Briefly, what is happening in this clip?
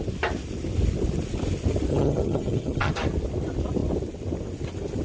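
Strong wind buffeting the microphone in a rough, uneven rumble, over the steady sizzle of meat and peppers frying on a hot Blackstone griddle. A few light, sharp knocks come through.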